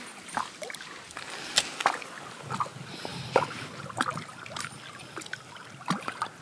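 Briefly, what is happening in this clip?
Small lake waves lapping and splashing, with irregular sharp splashes over a steady wash of water and wind.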